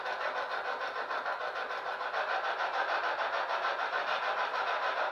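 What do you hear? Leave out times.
A steady hissing drone with a faint, fast, even flutter.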